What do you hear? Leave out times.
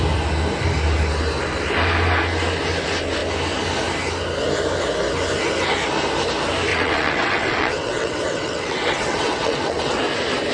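LPG hand torch burning with a steady roar as it heats the aluminium motorcycle gearbox casing around a needle bearing bore, the stage before the bearing is fitted. The flame noise wavers in strength.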